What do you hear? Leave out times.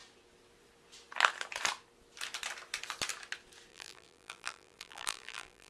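Paper mold liner crinkling and rustling in irregular bursts as it is peeled off a freshly unmolded loaf of soap, with a couple of sharp knocks.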